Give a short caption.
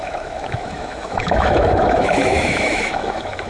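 Scuba diver breathing through a regulator underwater.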